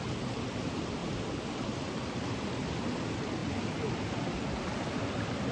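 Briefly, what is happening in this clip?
Creek water rushing, a steady dense hiss.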